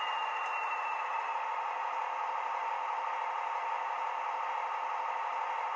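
Class 43 Warship diesel engine sound from a model locomotive's sound decoder, played through its small speaker. A high turbo whistle falls slightly and fades out in the first second as the model comes to a stand, leaving the engine running steadily.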